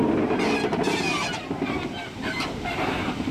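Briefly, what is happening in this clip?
Two industrial steam tank locomotives working a train of wagons past at slow speed: exhaust beats from their chimneys over the steady noise of the moving train.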